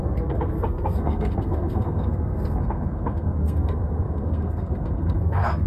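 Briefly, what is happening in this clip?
Chickens clucking faintly over a steady low hum.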